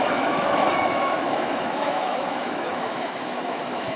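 Freight train of container wagons running along the rails. The sound fades as the last wagon passes and the train draws away.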